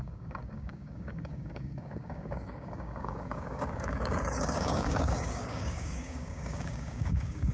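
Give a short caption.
Mountain bike rolling over a rocky gravel trail.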